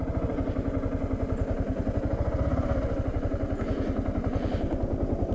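Yamaha R15's single-cylinder four-stroke engine running steadily with an even, rapid pulse, then switched off at the very end.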